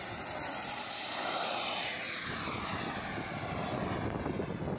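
Miniature turbine engine of a radio-controlled model airplane during its takeoff run and climb-out: a loud hissing whine that slides down in pitch as the plane passes by.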